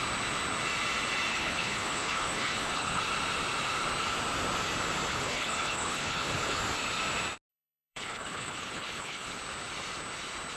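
Electric angle grinder with an abrasive disc grinding the steel blade of a kukri knife: a steady motor whine over the hiss of the disc on steel. The sound drops out briefly twice, at the start and about seven and a half seconds in, and runs on a little quieter after the second gap.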